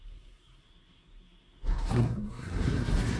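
Elevator's automatic sliding doors running, a loud rough sliding noise that starts suddenly about one and a half seconds in and carries on, after a faint steady hum.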